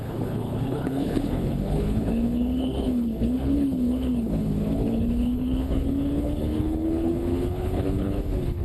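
Kawasaki Ninja 250R's parallel-twin engine accelerating from a slow roll. Its pitch rises, dips briefly at gear changes about two and a half and four and a half seconds in, then climbs steadily in a higher gear, over wind noise.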